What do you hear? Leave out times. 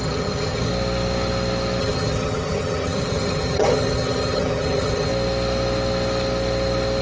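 Steady electrical mains hum from a powered-up Marshall JCM2000 DSL100 valve amp head running on a variac.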